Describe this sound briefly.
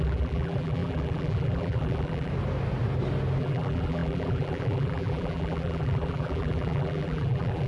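Steady low hum with an even hiss, as from a ventilation system.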